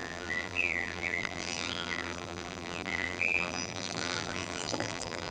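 Birds singing outdoors: a series of short chirps and whistled, gliding notes in the first half, over a steady low rush of wind. Near the end a low rumble of wind on the microphone builds up.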